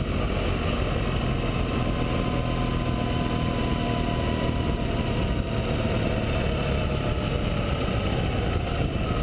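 Motorcycle engine running under way, with heavy wind noise on the bike-mounted camera. The engine note falls gradually over the last few seconds as the bike slows.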